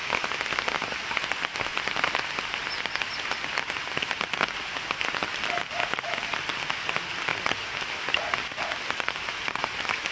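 Light rain falling steadily, with many separate drops tapping close by.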